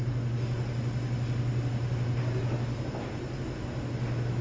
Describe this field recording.
This was recorded inside the basement laundry room. There is also a lot of noise from the HVAC system.